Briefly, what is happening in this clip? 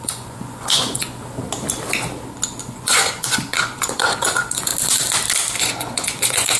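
Boiled blue crab shells being cracked and picked apart by hand.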